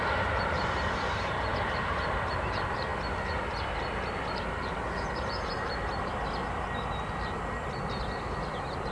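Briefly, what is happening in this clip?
CRRC Bison electric locomotive running on the test track.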